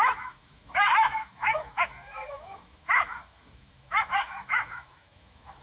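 A dog barking and yelping in short bursts of pitched calls for about six seconds, trailing off to faint yips near the end.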